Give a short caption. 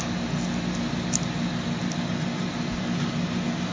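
Steady low hum of room background noise, with a few faint clicks of small clear plastic keycap parts being pulled apart and fitted together by hand.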